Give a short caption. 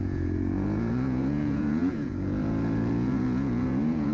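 Kawasaki KX250 dirt bike's single-cylinder two-stroke engine under way off-road, heard from on board, its revs rising and falling with the throttle all through.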